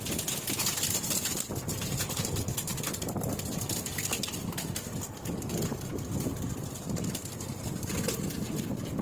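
Fishing boat's engine running steadily, with wind buffeting the microphone and a few light knocks.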